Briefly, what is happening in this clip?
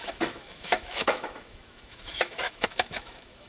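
Chef's knife slicing through a watermelon into wedges.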